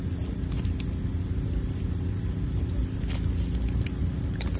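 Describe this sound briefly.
Long-tailed macaques chewing food and moving on dry fallen leaves: scattered soft crackles and ticks over a steady low rumble.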